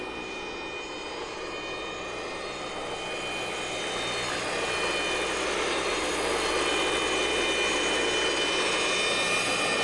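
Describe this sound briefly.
Electric RC scale model Aerospatiale SA-315B Lama helicopter in flight, its sound module playing a steady turbine whine over the rotor noise.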